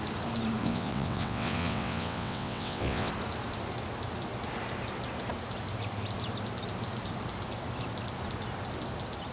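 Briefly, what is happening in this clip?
Outdoor ambience with a run of short high ticks throughout and faint bird chirps.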